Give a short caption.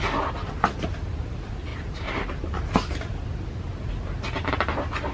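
Pages of a large photobook being turned by hand: several paper swishes, a few with a sharp snap as a stiff page flips over.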